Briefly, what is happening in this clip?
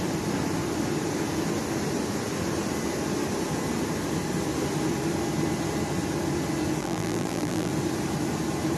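Semi-automatic rice milling unit running: its milling machines working together in a loud, steady mechanical drone.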